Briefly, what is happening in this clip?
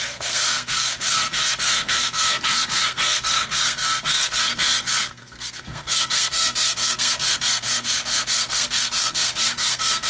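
Hand sanding of a basswood half-hull boat model with 180-grit sandpaper on a wooden sanding block: quick, even back-and-forth strokes.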